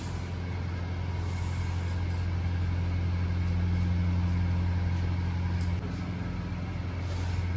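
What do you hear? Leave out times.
Handheld hair dryer running with a steady hum and rushing air.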